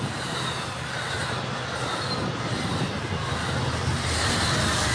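Amtrak Pacific Surfliner passenger train passing close by, its bilevel cars' wheels running steadily on the rails. About four seconds in the sound grows louder as the trailing F59PHI diesel locomotive goes by, adding its engine hum.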